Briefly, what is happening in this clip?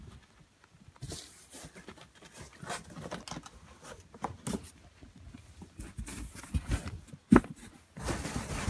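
A ferret scrambling around on carpet and in and out of cardboard boxes during its frantic after-bath run, with irregular scuffling, rustling and knocks against the cardboard.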